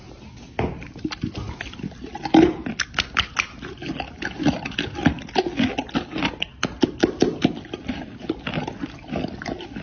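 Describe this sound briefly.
A horse's lips smacking and flapping at a carrot, a fast irregular run of wet clicks.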